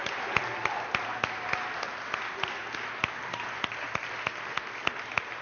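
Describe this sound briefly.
Audience applauding after a performance.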